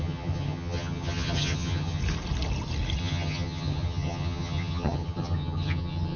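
Climbing perch in fish sauce cooking in a pot, with a soft irregular sizzle and bubbling of the liquid and scattered small crackles.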